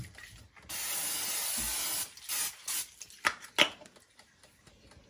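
Vegetable-oil cooking spray hissing onto salmon fillets: one steady spray of about a second and a half, then a short second spray, followed by two sharp clicks.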